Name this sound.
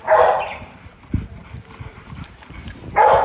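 dog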